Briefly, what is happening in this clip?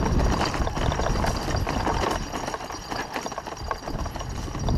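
Haro hardtail mountain bike rolling fast down a rough dirt trail.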